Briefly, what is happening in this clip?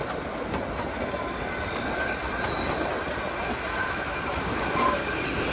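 Kalka–Shimla narrow-gauge toy train running, its wheels rumbling steadily on the track.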